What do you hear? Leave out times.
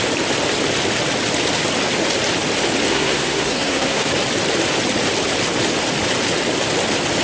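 Waterfall: a steady, even rush of falling water, unchanging throughout.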